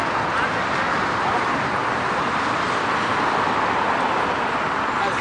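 Steady outdoor background noise with no distinct events.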